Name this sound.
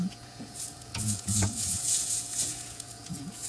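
rag wiping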